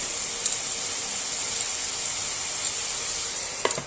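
Onion paste sizzling steadily in hot ghee in a frying pan. Near the end a glass lid clinks down onto the pan once.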